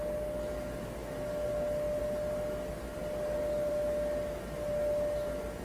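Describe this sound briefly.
A faint steady pure tone, like a test tone, holding one pitch without a break over a low hum.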